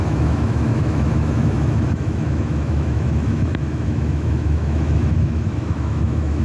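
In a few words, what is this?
car engine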